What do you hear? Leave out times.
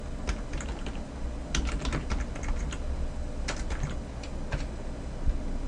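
Computer keyboard being typed on in short runs of keystrokes with brief pauses between them, over a faint low hum.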